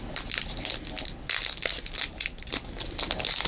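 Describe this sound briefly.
Foil wrapper of a Pokémon TCG booster pack crinkling and crackling irregularly as it is worked open slowly by hand, with a little tearing, to keep the pack from ripping badly.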